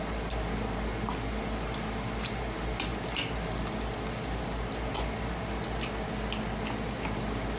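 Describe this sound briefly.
Close-up mouth sounds of a person biting and chewing fried chicken off the bone: scattered wet smacks and crunchy clicks.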